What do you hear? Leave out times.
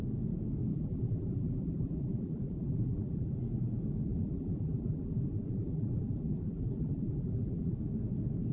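Steady low rumble of an Airbus A330neo cabin in flight, from its Rolls-Royce Trent 7000 engines and the airflow over the fuselage, heard through the cabin window.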